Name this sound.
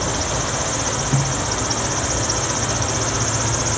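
engine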